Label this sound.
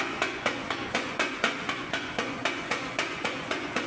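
power hammer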